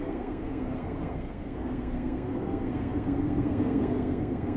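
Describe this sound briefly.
Kobe City Subway Kaigan Line linear-motor train running through a tunnel, heard from inside the car: a steady rumble of running noise.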